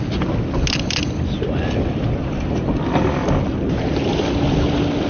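Steady wind and water noise aboard a small boat, with two sharp clicks about a second in. A low steady hum comes in near the end.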